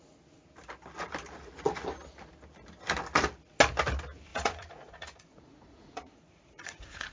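Small plastic model-railway parts being handled: an irregular run of light clicks and knocks, loudest about three and a half seconds in.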